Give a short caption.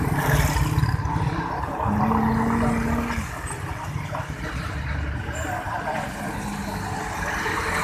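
Street ambience with a steady low rumble of traffic. A person hums short, low 'mmm' sounds a few times.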